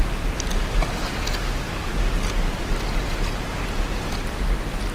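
Kayak paddle strokes: the blades dipping into the river and water dripping and splashing off them in faint, irregular ticks, over a steady low rumble.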